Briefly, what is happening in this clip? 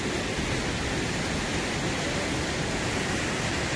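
Steady rushing of a nearby mountain waterfall and stream, an even wash of water noise.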